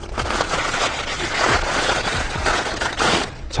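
Thin clear plastic wrapping crinkling as it is pulled off a cylindrical lens hood by hand. The crinkling stops about three and a half seconds in.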